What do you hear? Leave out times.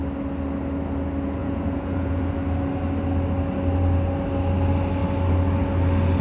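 Trains moving through a railway station.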